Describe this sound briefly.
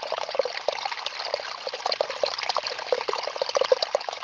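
A continuous trickling, water-like sound, steady and without a break, made of many small crackles and with almost no low end.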